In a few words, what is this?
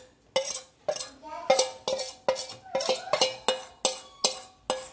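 spoon and bowl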